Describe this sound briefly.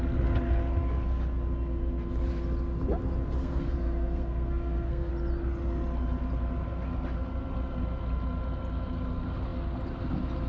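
Mercury 200 hp outboard motor running steadily as the boat gets under way.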